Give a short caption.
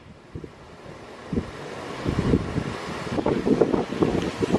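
Wind buffeting the camera microphone.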